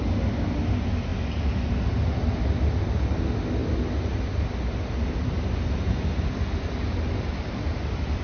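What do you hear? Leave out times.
Steady low rumble of airliner jet engines on a takeoff run, heard through the terminal's glass.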